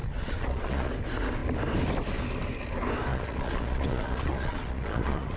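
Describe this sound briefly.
Wind buffeting the microphone of a rider-mounted camera on a mountain bike moving at race pace, mixed with tyre noise and the bike rattling and knocking over rough ground.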